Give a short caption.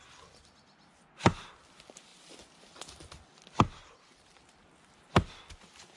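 Brades Tasmanian pattern axe, freshly ground to a 20-degree chisel edge, chopping underhand into a dry fallen log.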